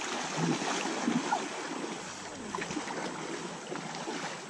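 Steady flow of water in a shallow creek, with splashing as children wade and kick through it.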